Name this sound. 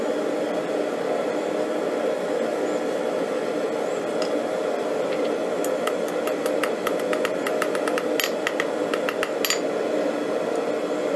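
hammer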